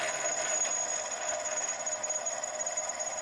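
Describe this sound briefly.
Drill press running at 1150 RPM, its 5/16-inch Bosch M35 cobalt twist drill boring through 1/4-inch 304 stainless steel under oil.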